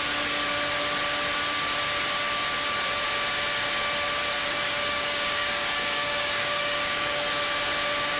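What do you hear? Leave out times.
Waring Margarita Madness blender running continuously, its motor giving a loud, steady whine as it churns a thick mixture in the jar.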